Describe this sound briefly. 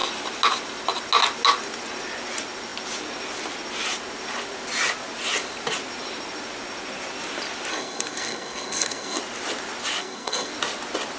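A paintbrush and damp paper towel being worked against a cardboard wall: faint, scattered brushing and rubbing.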